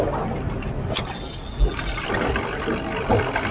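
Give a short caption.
A small boat's motor running under a steady noise of wind and water, with scattered knocks and a sharp click.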